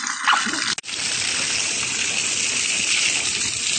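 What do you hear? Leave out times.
Water gushing steadily onto a pool step.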